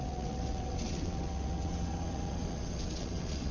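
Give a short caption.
Scania N230UD double-decker bus under way, heard from the upper deck.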